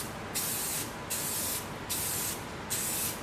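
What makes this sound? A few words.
spray paint can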